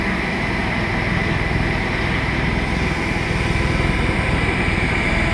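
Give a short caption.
Bee vacuum running steadily with a constant whine as its hose draws bees out of a cavity in a house wall.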